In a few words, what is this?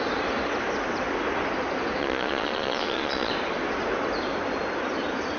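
freight train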